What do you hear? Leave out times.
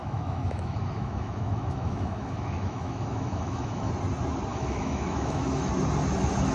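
Calgary C-Train light rail train approaching and passing close by: a low rumble that builds.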